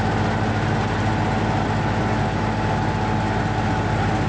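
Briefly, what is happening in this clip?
Narrow-gauge diesel locomotive's engine running steadily as it hauls a passenger train past.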